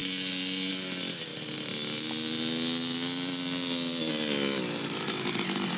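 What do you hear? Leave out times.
Small dirt bike engine running.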